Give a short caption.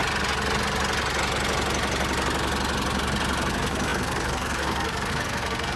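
Small mini-tractor engine idling with a fast, even knocking beat, just after starting.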